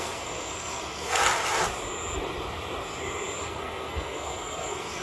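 Steady outdoor background noise with a brief rustle of the bonsai's twigs and leaves being handled, about a second in. Faint high-pitched tones come and go.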